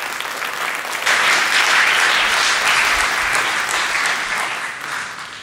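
Congregation applauding, fairly faint, swelling about a second in and dying away shortly before the end.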